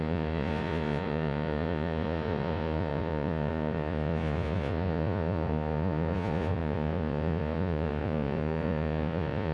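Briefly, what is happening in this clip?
Airliner jet engine noise: a steady, loud rush with a constant high whine on top.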